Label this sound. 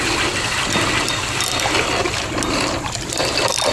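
water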